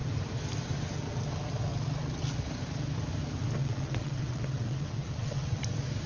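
Steady low outdoor rumble with a few faint ticks; no monkey calls.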